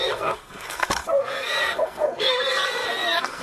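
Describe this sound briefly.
Feral hog squealing repeatedly while catch dogs hold it down.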